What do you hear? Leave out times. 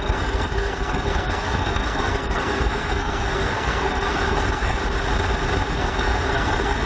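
Motorcycle engine running steadily under a dense, even rush of road noise.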